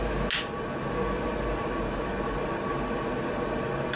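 A single sharp click about half a second in, the trigger of a long-reach utility lighter being pressed to light a candle, followed by faint steady room noise.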